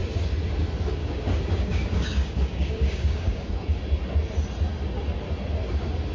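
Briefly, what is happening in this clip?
Freight train of open-top hopper cars rolling past: a steady low rumble of steel wheels on rail.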